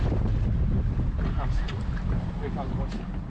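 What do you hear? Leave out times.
Wind buffeting the microphone over the low rumble of the boat's engine.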